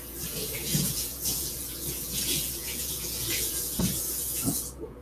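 Kitchen sink tap running as a knife is rinsed under it, water hissing and splashing with a few light knocks. It comes on suddenly and shuts off just under five seconds in.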